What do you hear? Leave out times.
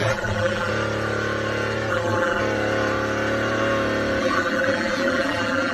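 Small engine of a motorised pole-climbing machine revving up and running steadily as it drives the climber up a utility pole.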